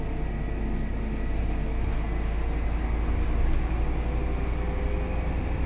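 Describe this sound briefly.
Scania K280 city bus heard from inside the passenger cabin while under way: a steady low engine and drivetrain rumble with road noise. A faint whine drifts gently up and down in pitch as the bus speeds up and slows, with a couple of brief rattles or knocks along the way.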